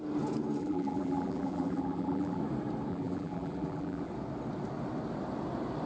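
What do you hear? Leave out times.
Heavy diesel trucks driving past close by one after another, their engines and tyres on the road heard over steady traffic noise.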